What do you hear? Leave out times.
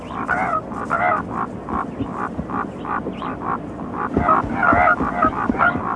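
Coyotes yelping in a rapid, uneven series of short, wavering, high calls as they fight, with a few soft low thumps.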